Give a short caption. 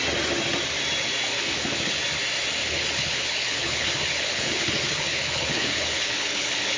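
Electric hand mixer running steadily at speed, its beaters whisking chocolate cupcake batter of creamed butter, sugar and chocolate in a mixing bowl.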